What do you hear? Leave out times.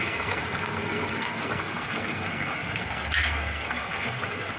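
Chicken pieces sizzling as they fry in masala in a nonstick kadai, a steady hiss throughout.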